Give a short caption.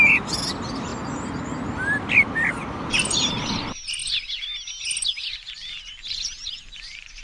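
A male common blackbird singing loud whistled phrases over steady background noise.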